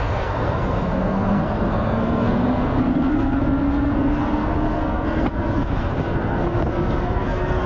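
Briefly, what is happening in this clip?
Wind rush and road noise while riding an electric motorcycle.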